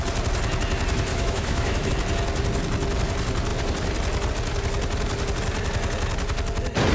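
Sustained, rapid machine-gun fire from a boat's deck-mounted gun in a film soundtrack, a fast even train of shots that cuts off near the end.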